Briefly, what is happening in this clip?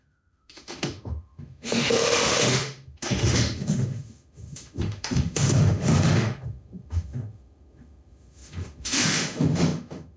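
Cordless drill driving screws into a wooden cabinet box in several short, loud bursts.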